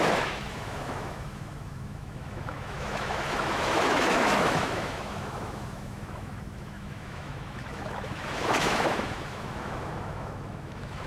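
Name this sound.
ocean waves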